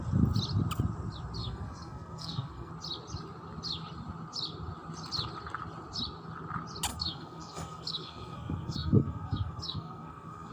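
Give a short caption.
Small birds chirping over and over.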